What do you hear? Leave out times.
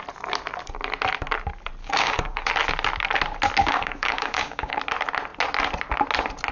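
A glass of chocolate-milk bubble tea being stirred: rapid clinking against the glass over a steady swish of liquid.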